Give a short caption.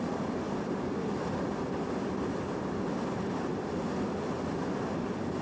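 Steady rush of sea water along the bow of a Hurtigruten coastal ship under way, mixed with wind on the microphone.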